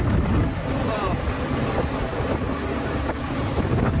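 Wind buffeting the microphone over the steady low rumble of a vehicle engine and road noise, recorded from a moving vehicle.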